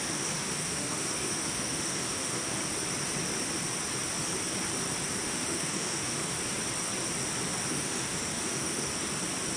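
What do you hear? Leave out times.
Steady chorus of field insects, a constant high-pitched buzzing at two pitches.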